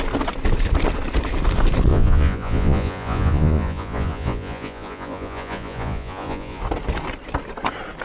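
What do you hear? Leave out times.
Mountain bike descending a rocky trail: tyres crunching and rattling over stones, with frequent sharp clicks and knocks from the bike. Wind buffets the microphone in low rumbling surges.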